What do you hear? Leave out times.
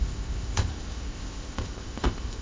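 Hands handling an action figure and its plastic packaging: faint scattered clicks and taps.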